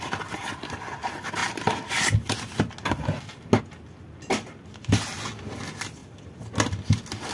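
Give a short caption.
Wrapper of a Formula 1 Turbo Attax trading-card pack being torn open and crinkled.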